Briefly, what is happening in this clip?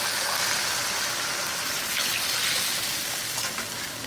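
Water poured into a hot wok of fried potatoes and spice paste hisses and sizzles.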